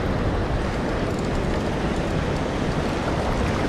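Steady wind rumbling on the microphone over the wash of surf.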